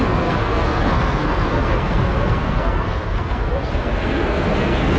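Small waves washing and breaking over shoreline rocks in a steady rush, with wind noise on the microphone.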